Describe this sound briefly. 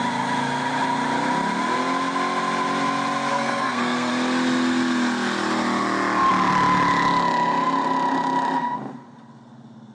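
1968 Oldsmobile 442's 400 cubic-inch V8 revving hard through a burnout.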